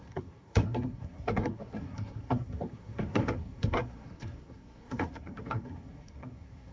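A run of irregular knocks and clunks, the loudest about a second in, over a steady low background noise.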